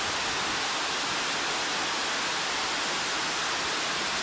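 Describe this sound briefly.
Hōryū Falls, a tall waterfall plunging into its pool: a steady, dense rush of falling water that never changes.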